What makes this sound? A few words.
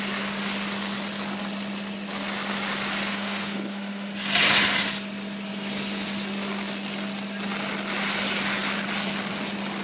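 torch flame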